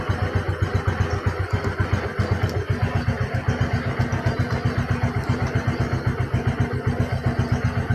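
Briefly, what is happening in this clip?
A small engine running steadily, a regular rapid low thudding that keeps up without change.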